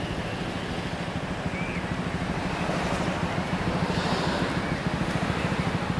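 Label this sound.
road traffic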